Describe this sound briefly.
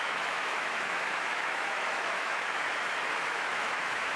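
An opera house audience applauding steadily after an aria, with a few faint shouts in the clapping.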